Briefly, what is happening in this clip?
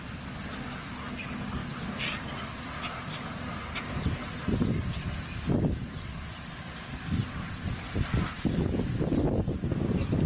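Ducks quacking now and then over a steady outdoor background.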